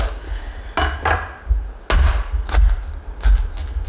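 Large kitchen knife being forced through the hard rind of a whole spaghetti squash on a cutting board: a string of irregular sharp cracks and knocks, with thuds against the board, as the squash splits apart.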